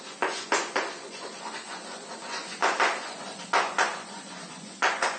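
Chalk writing on a blackboard: short, scratchy chalk strokes and taps, coming two or three at a time with brief pauses between, as a line of words is written.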